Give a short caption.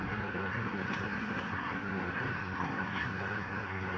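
Hitachi Zaxis 200 hydraulic excavator's diesel engine running steadily under digging load, with a continuous hum.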